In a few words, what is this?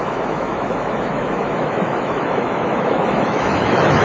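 ocean waves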